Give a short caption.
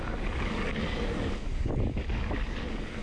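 Wind buffeting the microphone: a steady rushing noise with a deep rumble underneath.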